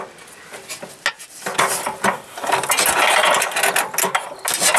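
Loose metal rattling and clinking as the crooked bolt and spacer on the end of a mower engine's shortened shaft are wobbled by hand. The shaft end was re-drilled off-centre, so the bolt sits loose. After one sharp click about a second in, a quick, irregular clinking starts about two seconds in and grows busier.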